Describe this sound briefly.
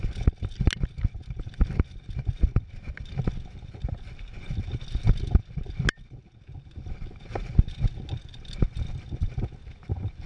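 Mountain bike descending a dirt trail at speed: wind buffeting the microphone and tyres rumbling over the dirt.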